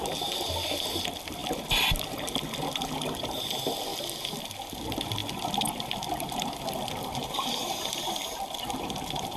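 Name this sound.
scuba bubbles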